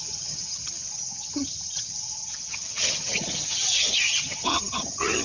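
Young macaque giving harsh, noisy squeals and grunts, starting about three seconds in and lasting a couple of seconds, over a steady high hiss.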